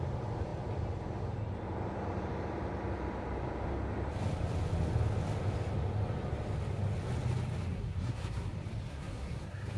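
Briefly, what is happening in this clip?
Steady low street rumble of traffic, mixed with wind noise on the microphone.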